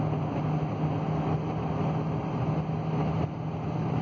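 Cabin noise inside a Ford Transit diesel van cruising on the highway: a steady low engine hum under tyre and road noise.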